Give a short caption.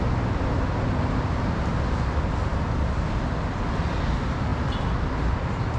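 Steady road traffic noise, a continuous even hiss and low hum of passing vehicles.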